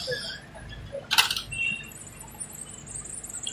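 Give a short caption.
Knife clinking and scraping against a steel tray while grilled chicken is cut.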